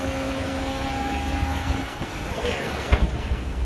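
Low rumble of wind buffeting the microphone, with a steady droning hum for the first two seconds that then drops away. A sudden thump stands out about three seconds in.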